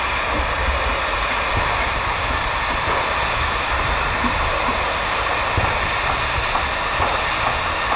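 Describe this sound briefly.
JS-class steam locomotive standing with steam hissing steadily and loudly.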